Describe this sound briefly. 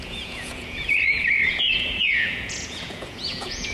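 Small birds chirping busily.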